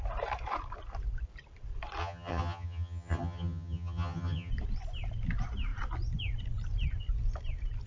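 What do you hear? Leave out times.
A sit-in kayak pushing off a muddy bank and being paddled away.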